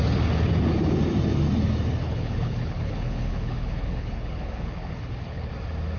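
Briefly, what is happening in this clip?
Northern Class 158 diesel multiple unit arriving and running past close by.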